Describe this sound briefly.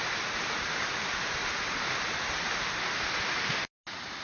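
Waterfall pouring onto rocks.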